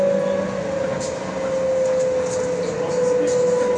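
Rubber-tyred Translohr tram running along its central guide rail, heard from inside the cab: a steady motor whine that slowly sinks a little in pitch, over a running rumble with a few light clicks and rattles.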